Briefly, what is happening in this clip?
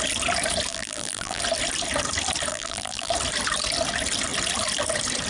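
Aquarium water running and splashing steadily with a fine crackle, over a wavering mid-pitched hum.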